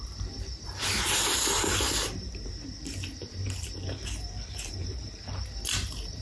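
Close-up mukbang eating sounds: fingers mixing white rice and pork curry on a plate, with chewing and mouth smacks. A hissing noise runs for about a second around one and a half seconds in, and sharp mouth clicks come near the end.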